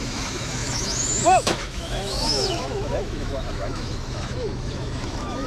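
Electric RC racing cars' motors whining, their high pitch rising and falling as the cars accelerate and slow around the track. Voices are scattered underneath, with one brief louder sound just before one and a half seconds in.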